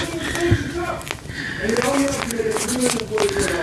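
Sharpie marker writing on a plastic zip-top storage bag, a string of faint short scratches and ticks as the bag is handled. Faint speech is heard underneath.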